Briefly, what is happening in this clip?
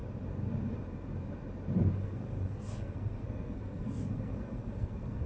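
Car rolling slowly over rutted packed snow and slush on Continental TS860 winter tyres, heard from inside the cabin: a steady low rumble of road and engine noise with irregular thumps.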